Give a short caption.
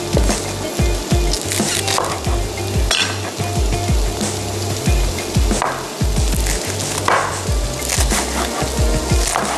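Knife cutting spring onions on a chopping board: a string of soft thuds with a few sharp, louder knocks at irregular moments. Under it a pan sizzles steadily on the stove.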